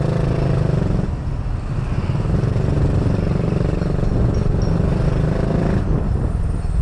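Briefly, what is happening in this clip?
Motorcycle engine running and revving up in several spells as the bike moves through traffic, heard from the bike itself.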